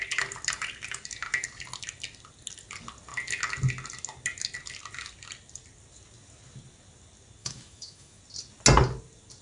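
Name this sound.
dripping water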